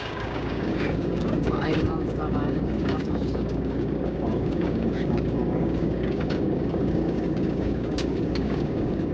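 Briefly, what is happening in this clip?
Mercedes-Benz truck camper's engine running steadily while driving along a rough sandy track.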